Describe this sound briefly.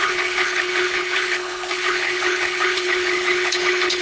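Canon Pixma iX6820 inkjet printer printing onto transparency film: a faint, steady mechanical hum.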